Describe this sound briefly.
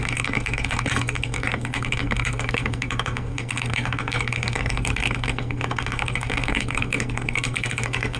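Fast, continuous typing on a KBD67Lite 65% custom mechanical keyboard with lubed ThicThock Marshmallow switches on a polycarbonate plate and PBT KAT-profile keycaps. The keystrokes are deep and thocky, with a few brief pauses.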